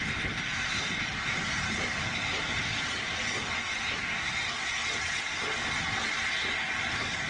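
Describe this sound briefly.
BR Standard Class 8 Pacific steam locomotive 71000 Duke of Gloucester standing with steam up, letting off steam in a loud, steady hiss.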